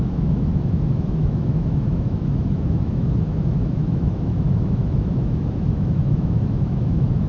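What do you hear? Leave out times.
Steady pink noise played as a sleep sound, an even hiss weighted heavily toward the low end.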